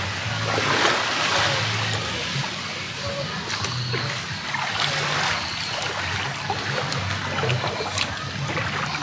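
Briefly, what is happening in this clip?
Shallow seawater lapping and splashing gently around a moored outrigger boat and a person standing in it.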